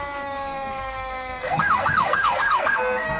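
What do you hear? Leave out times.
Emergency vehicle sirens sounding loudly in several patterns.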